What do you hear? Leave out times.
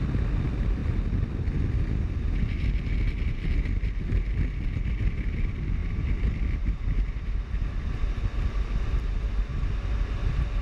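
Automatic car wash gantry's dryer blowers running: a loud, steady rush of blown air over the car, buffeting the microphone.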